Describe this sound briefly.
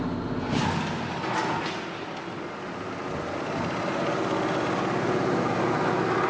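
Pearson hydraulic guillotine's hydraulic power pack running with a steady machine hum.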